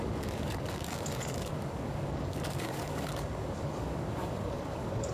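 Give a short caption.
A crisp packet rattling as it is handled.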